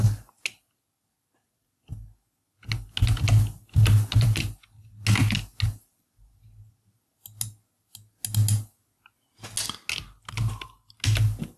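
Typing on a computer keyboard: irregular runs of keystrokes with short pauses between them.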